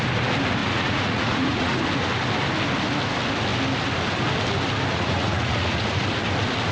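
Heavy tropical downpour falling steadily on a street, an even, unbroken hiss of rain.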